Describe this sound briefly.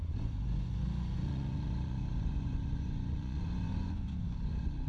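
A cruiser motorcycle on the road speeds up, its engine pitch climbing in several sweeps through the gears.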